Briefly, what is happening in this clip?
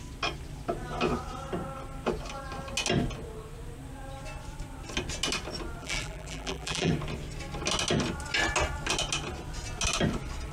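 Hand ratchet and socket clicking as they turn the nut on a car's stabilizer (sway bar) link, in short irregular runs of clicks with pauses between swings.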